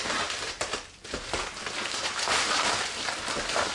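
Plastic shipping wrap crinkling and tearing as it is pulled off a cardboard box by hand, in irregular rustling bursts that grow louder near the end.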